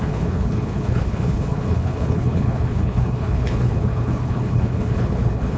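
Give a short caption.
Steady low rumble of room noise.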